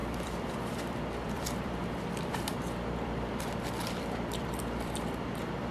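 A person chewing a fried chicken burger close to the microphone: scattered small, sharp mouth clicks and squishes over a steady low hum.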